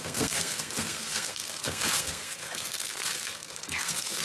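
Shiny metallic gift wrapping paper being torn and crumpled off a present in quick, irregular rips and rustles.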